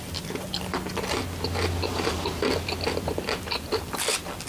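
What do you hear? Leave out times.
Close-up crunching and chewing of crispy battered fried mushrooms with chili sambal.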